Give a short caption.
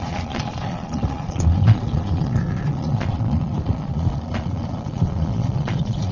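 Engine coolant (a 50-50 antifreeze and water mix) draining from the radiator drain of a 2009 Honda Civic through a tube into a container: a steady trickle of liquid, with a few light clicks.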